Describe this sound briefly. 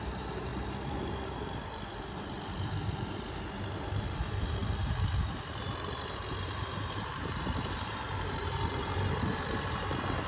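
Diesel engine of a Kubota M6040SU tractor running under load as it pulls a rotary tiller through a flooded paddy.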